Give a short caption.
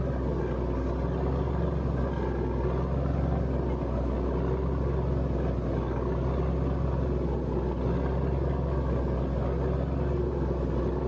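A boat's engine running steadily under way, a constant low hum, with water rushing and churning along the hull.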